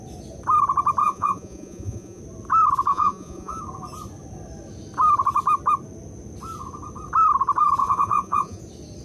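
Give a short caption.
Zebra dove (perkutut) calling.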